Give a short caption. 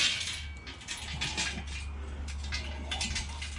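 Steel frame of a homemade mower utility bed clanking and rattling as it is wrestled and bent by hand, with a run of sharp metal knocks.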